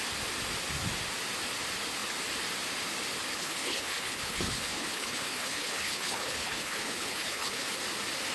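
Waterfall pouring into a rock pool: a steady, even rush of falling water. Two brief low thumps stand out, one about half a second in and one near the middle.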